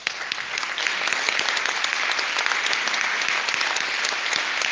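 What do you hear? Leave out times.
Audience applauding: after a brief hush.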